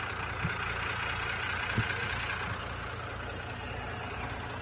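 Tractor diesel engine running steadily at idle, with two short knocks, the louder one about two seconds in.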